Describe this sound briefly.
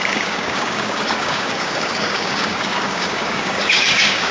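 A steady background of running water with birds calling over it.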